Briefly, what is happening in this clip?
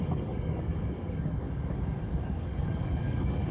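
A GO Transit bilevel commuter train's warning bell rings in a steady, regular rhythm as the train approaches.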